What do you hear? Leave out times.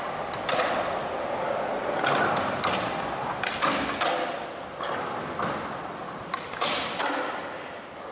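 Skateboard wheels rolling on concrete, with repeated sharp clacks and thuds of the board popping and landing.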